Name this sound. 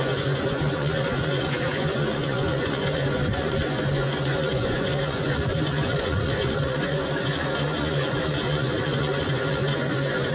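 engine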